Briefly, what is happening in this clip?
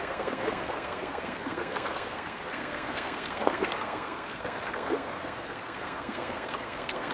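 Shallow river running over stones in a steady rush of water, with a few faint clicks scattered through it.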